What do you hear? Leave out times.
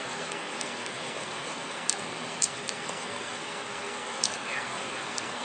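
Laughing doves pecking seed from a bowl: sharp beak clicks against the bowl, several at irregular intervals, over a steady hiss.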